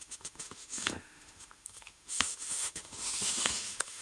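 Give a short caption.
A sheet of A5 copy paper being folded and creased by hand.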